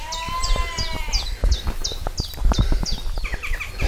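A songbird singing a run of short, high, repeated notes, about three a second, that turn into a quicker, lower trill near the end. A longer call rising and falling in pitch sounds for about a second near the start, over irregular low thuds of walking.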